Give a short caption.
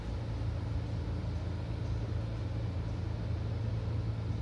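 A large engine running steadily: an even, low drone that holds its level throughout.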